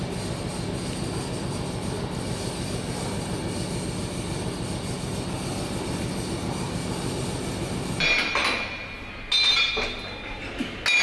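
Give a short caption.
1904 Burmeister & Wain No. 1 diesel engine running steadily.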